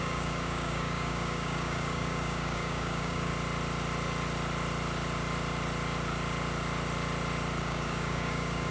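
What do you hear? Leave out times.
Small gas engine of a Black Diamond hydraulic log splitter running steadily.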